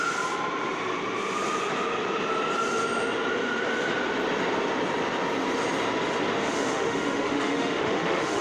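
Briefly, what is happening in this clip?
New York City subway trains. First a train pulls away on the far track with a high electric whine that rises in pitch as it speeds up, over the rumble of its wheels.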